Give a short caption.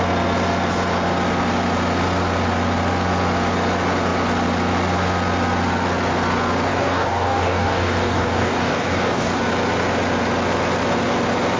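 Diesel locomotive engine idling with a steady, loud drone, heard up close beside the locomotive.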